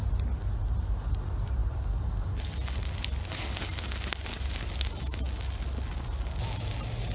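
Cooking fire with scattered crackles over a low steady rumble, and a loud hissing sizzle that starts about two and a half seconds in and dies down about four seconds later.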